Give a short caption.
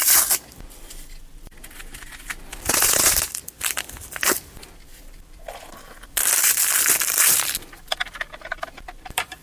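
MRE drink packets being torn open and handled: plastic packaging tearing and crinkling in four separate bursts, with small clicks and taps between them.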